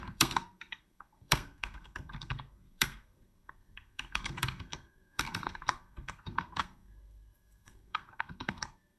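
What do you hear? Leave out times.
Typing on a computer keyboard: uneven runs of key clicks in quick clusters.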